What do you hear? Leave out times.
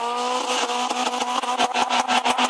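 Toyota twin-cam Corolla four-cylinder engines revving hard while the cars drift in circles. The engine pitch climbs again and again and is held high for stretches, over continuous tyre squeal and screech.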